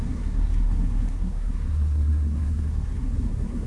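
A low, steady background rumble that swells a little in the middle and then eases. It is an unwanted noise in the room, of the kind a passing vehicle outside makes.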